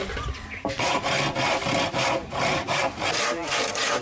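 Hand saw cutting through a bamboo pole in steady back-and-forth strokes, about three a second, starting about a second in.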